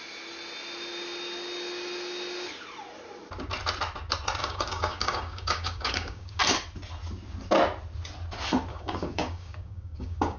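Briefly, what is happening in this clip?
MDF jig parts being handled and fitted together on a table-saw top: a long run of sharp wooden knocks and clatters, two of them much louder than the rest.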